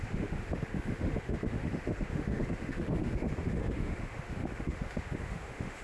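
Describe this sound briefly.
Loud, continuous low rumble of air buffeting the microphone, fluttering rapidly, such as a fan blowing across it.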